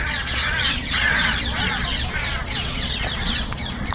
Gladstone Park, Dollis Hill House - bicycle ride, parakeets vs crows, tennis courts
England, United Kingdom, 20 November 2021